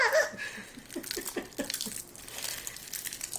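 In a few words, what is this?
seaweed snack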